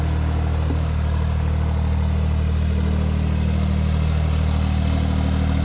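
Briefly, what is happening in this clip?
New Holland 3600 tractor's three-cylinder diesel engine running steadily at low revs.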